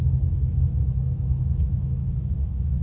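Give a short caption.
Steady low hum of room tone with no distinct sounds on top of it.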